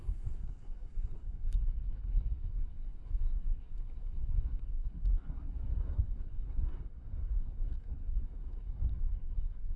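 Wind buffeting the microphone in a steady low rumble, over the wash of choppy water.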